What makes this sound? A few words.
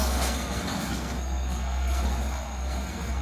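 passenger train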